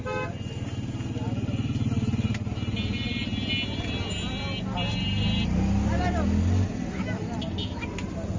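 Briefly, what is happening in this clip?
Street traffic.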